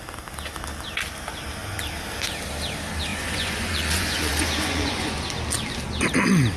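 Outdoor ambience with a steady low rumble, a few light clicks of footsteps, and faint bird chirps. About six seconds in comes one loud sound of unknown source that falls in pitch over about half a second.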